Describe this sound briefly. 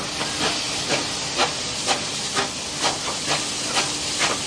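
NSWGR 59 class 2-8-2 steam locomotive 5910 pulling away.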